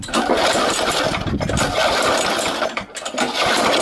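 Briggs & Stratton 3.75 HP lawnmower engine being pull-started over and over on a tank of paint thinner, about three rattling pulls of the recoil starter cranking the engine over, each cut off by a short gap.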